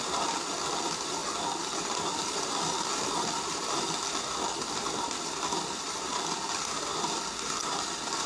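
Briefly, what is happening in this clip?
Pharos manual conical-burr coffee grinder cranked by hand without pause, its burrs grinding coffee with a steady, continuous grinding noise.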